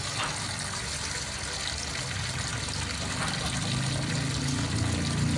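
Tap water running steadily into a stainless-steel sink filled with water and dried red chillies.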